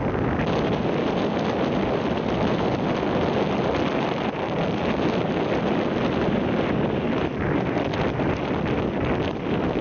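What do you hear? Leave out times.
Wind rushing over the microphone of a camera carried by a paraglider pilot in flight: a steady, even rushing noise.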